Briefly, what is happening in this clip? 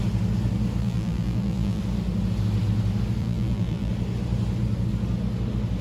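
A boat's engine running steadily under way as a low, unchanging drone, with the rush and hiss of water churning in the wake.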